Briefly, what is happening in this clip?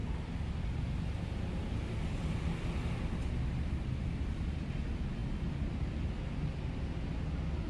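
Vehicles driving off a ferry's loading ramp during unloading: a steady low rumble of engines and tyres with no distinct events.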